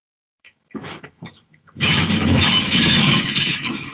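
Rustling handling noise on a headset microphone as a person moves about and picks up a book: a few small knocks, then a loud rustle lasting about two seconds in the second half.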